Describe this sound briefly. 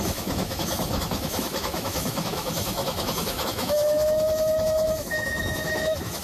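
Steam locomotive hauling a train, heard from a carriage window: exhaust beats over a constant hiss of steam, with steam released low beside the track from the cylinder drain cocks.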